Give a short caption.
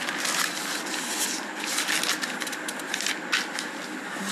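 Paper pages of a spiral-bound notebook being turned and handled: a series of short, scattered rustles and crackles.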